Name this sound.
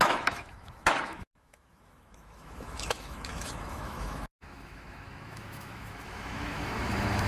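car engine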